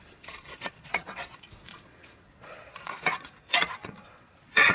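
A metal tool clinking and scraping on an enamel plate while a deep-fried battered onion ring is cut: a handful of separate sharp clicks, the loudest near the end.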